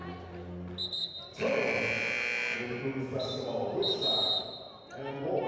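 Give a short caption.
Basketball game in a gym: a ball bouncing on the hardwood and voices through the first part.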